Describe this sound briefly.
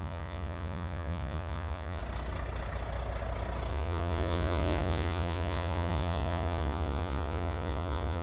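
Volvo FH13 tractor unit's 13-litre straight-six diesel idling steadily.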